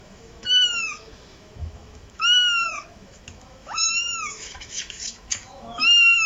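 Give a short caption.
Kitten mewing.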